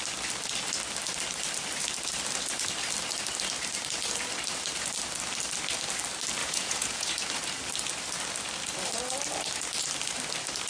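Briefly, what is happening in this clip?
Steady rain falling, with a dense run of sharp drop ticks striking a hard wet surface close by.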